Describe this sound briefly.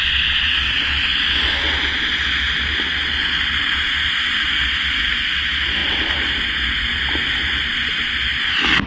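TIG welding arc hissing steadily as a nut bracket is welded onto a KTM 450XC quad's swing arm.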